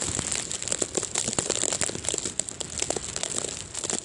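Bag wrapped over the tablet crinkling and crackling against the microphone as strong gusts of wind buffet it, in rapid irregular crackles over a rushing haze.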